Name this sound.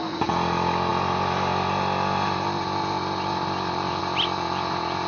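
bird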